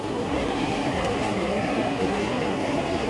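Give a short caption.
Wind buffeting the microphone over choppy sea, with a steady low hum from the approaching ro-ro passenger ferry Theologos P.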